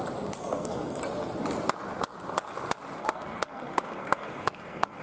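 Table tennis ball clicks against bats and tables: a sharp tap under a second in, then an even series of taps about three a second from about two seconds on, over the hall's background noise.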